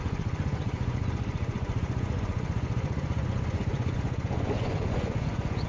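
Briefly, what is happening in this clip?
Caterpillar 120H motor grader's diesel engine running steadily with a low, even hum as the machine works along the road, levelling loose red stone with its blade.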